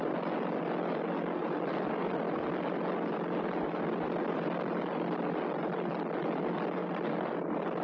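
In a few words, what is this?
machine noise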